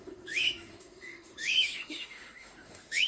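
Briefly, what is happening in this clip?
A flock of budgerigars chirping.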